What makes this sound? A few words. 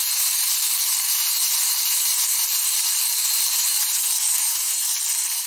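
hiss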